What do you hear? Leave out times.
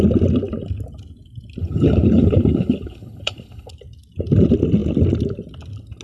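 Muffled water sloshing and gurgling picked up by an underwater camera.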